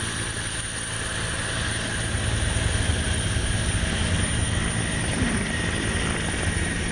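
Rescue helicopter's rotor and engine noise, heard close at the open cabin door during a winch descent to the sea: a steady din with a high, even whine.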